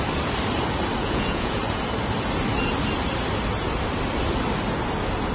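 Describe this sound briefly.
Steady rushing noise of an outdoor city street picked up by a phone microphone. It is a dense, even hiss with no distinct events.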